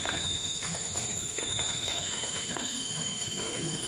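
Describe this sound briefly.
Insects droning in tropical vegetation.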